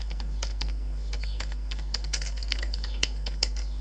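Typing on a computer keyboard: a quick, irregular run of key clicks as a street name is typed, over a steady low hum.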